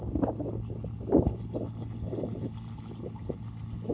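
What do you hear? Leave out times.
Rice combine harvester's engine running steadily at a distance.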